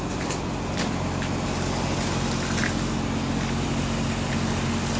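A steady low mechanical hum, like a running engine, with a few faint clicks over it.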